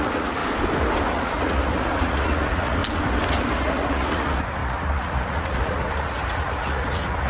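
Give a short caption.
Footsteps on a rubber running track, a run of light irregular clicks, over a steady low outdoor rumble.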